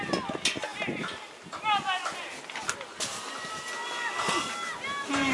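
Voices of spectators and players at a youth football game: overlapping talk and high-pitched calls, none of it close enough to make out, with a few sharp clicks.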